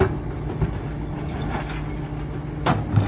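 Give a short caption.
Freightliner M2 garbage truck's diesel engine running while the New Way Viper rear loader's hydraulic packer cycles.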